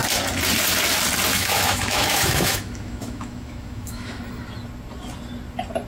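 Plastic bag crinkling as a model passenger car is pulled out of it, stopping about three seconds in and leaving only a few faint clicks.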